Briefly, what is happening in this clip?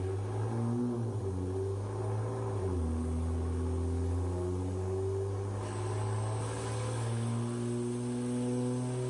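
BMW 335i's N54 twin-turbo straight-six running hard on a chassis dyno, its note climbing and dropping in steps.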